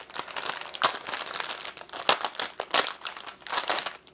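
Small plastic bags of diamond-painting drills crinkling and rustling as they are handled, a run of quick irregular crackles.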